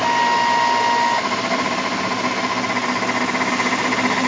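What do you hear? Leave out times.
CNC laser engraver running a grayscale raster engrave: the stepper motors hum and whine as the laser head scans back and forth.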